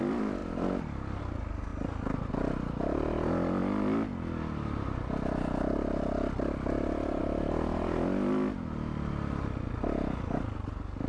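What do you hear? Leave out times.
2022 Yamaha YZ450F dirt bike's 450 cc single-cylinder four-stroke engine running under constant throttle changes, revving up and dropping back again and again while being ridden. Knocks and clatter come through over the bumps.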